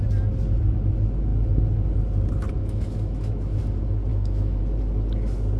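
Steady low hum of supermarket refrigerated display cases, with a few faint clicks from handling.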